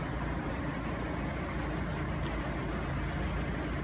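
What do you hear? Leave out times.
An engine running steadily at an even pitch, from a vehicle clearing snow off the street, with blizzard wind noise underneath.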